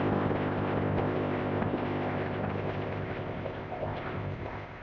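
Explosive rock blasting: a sudden blast followed by a long, loud rumbling roar of falling debris that eases off near the end.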